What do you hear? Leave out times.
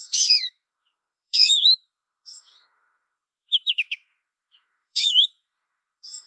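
American goldfinch calling.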